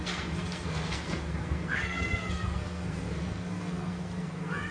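Two-month-old domestic shorthair kitten meowing twice: short, high-pitched mews, the first about two seconds in, the second near the end.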